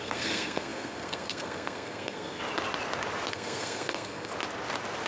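Wood campfire crackling with irregular sharp pops, while split firewood is laid onto it, with a brief rustle of wood being set down shortly after the start.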